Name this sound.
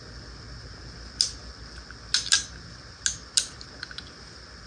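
pistol action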